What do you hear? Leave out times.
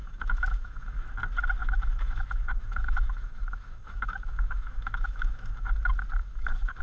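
Mountain bike descending a rough dirt singletrack, heard from a helmet camera: wind rumbling on the microphone over the rattle and knock of the bike and its tyres on dirt and stones, with a steady buzz.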